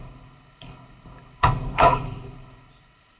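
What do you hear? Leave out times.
Screws being driven into the plastic bottom case of an HP G4 laptop with a hand screwdriver.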